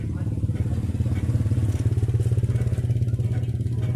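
A vehicle engine idling close by, a steady low throb that holds without revving.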